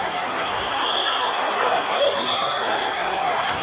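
A crowd of spectators cheering and yelling steadily through a swimming race in an indoor pool arena, with single voices shouting out above the din.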